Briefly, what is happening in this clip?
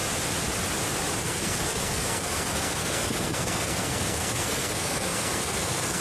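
Storm waves on Lake Superior breaking on the shore.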